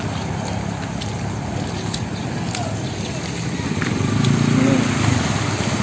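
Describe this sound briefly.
Motor scooter engines running at low speed as scooters ride slowly through floodwater, getting louder as one passes, with people's voices in the background.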